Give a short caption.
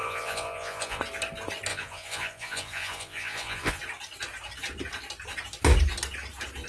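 Mechanical wall clocks ticking steadily.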